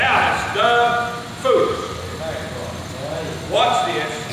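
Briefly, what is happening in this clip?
Speech only: a man preaching in loud phrases with short pauses between them.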